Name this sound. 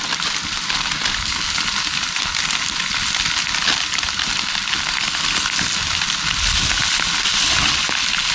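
sizzling meat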